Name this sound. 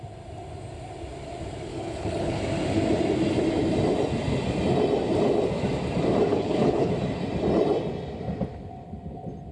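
passenger train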